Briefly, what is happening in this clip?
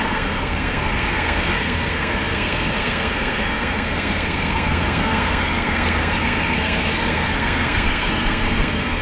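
Airbus A350-900 taxiing: a steady low rumble under an airy hiss.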